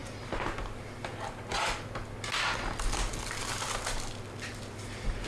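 Trading-card pack wrapper crinkling and tearing as a pack is opened by hand: a series of short rustles, the loudest about two and a half seconds in.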